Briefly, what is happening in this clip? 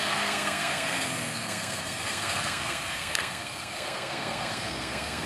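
Subaru Impreza WRX turbocharged flat-four engine revving up and down as the car slides sideways on a wet skidpan, over a constant hiss of tyres and water spray.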